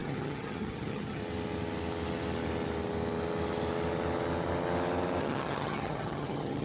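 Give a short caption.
Paramotor engine and propeller drone from a powered paraglider flying low, running steadily.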